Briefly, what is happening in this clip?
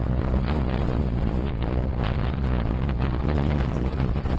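Wind buffeting the microphone and the steady rumble of a Shatabdi Express running at speed, heard from outside the coach door, with scattered faint clicks through the rush.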